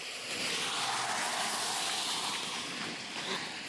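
A car passing on wet, slushy pavement: the hiss of its tyres swells about half a second in, is loudest through the middle, and fades toward the end.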